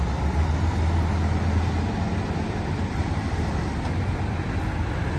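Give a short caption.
Heavy diesel engines of wheel loaders and a dump truck running together in a low, steady drone.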